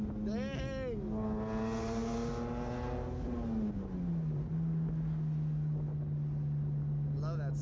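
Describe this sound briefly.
BMW E46 M3's S54 straight-six heard from inside the cabin while driving.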